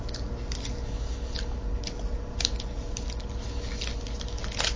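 Chewing a crunchy sesame and almond bar: irregular crisp crunches over a steady low hum.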